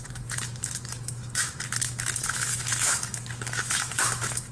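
Foil trading-card pack wrapper crinkling and tearing as it is opened and handled, with sharp crackles about one and a half seconds in and again near the end.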